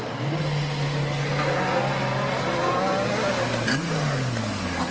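Rally car engine pulling at steady revs. About four seconds in there is a sharp crack and a quick rise in revs, then the revs fall away as the car lifts off the throttle.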